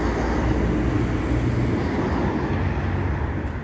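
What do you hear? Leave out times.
Steady low rumble of distant engine noise.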